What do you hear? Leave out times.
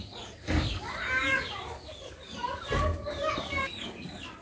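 Chickens clucking in a string of short calls.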